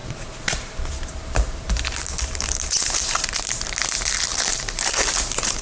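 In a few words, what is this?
foil wrapper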